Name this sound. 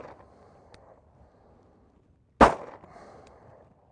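revolver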